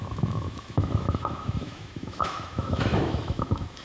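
Handheld microphone being passed from hand to hand through the PA: irregular thumps, knocks and low rumbling handling noise. A faint steady ringing tone runs underneath and stops about two and a half seconds in.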